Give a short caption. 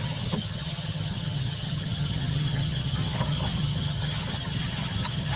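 Outdoor forest ambience: a steady high-pitched insect drone over a low rumble.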